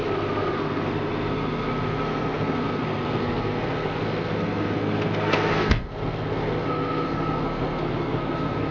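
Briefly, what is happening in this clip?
John Deere 7700 tractor's six-cylinder diesel running steadily under load while working a Maschio Gabbiano rotary harrow, heard from inside the cab, with a steady whine over the engine.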